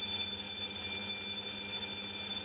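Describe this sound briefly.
Electric gong bell ringing continuously inside a glass bell jar.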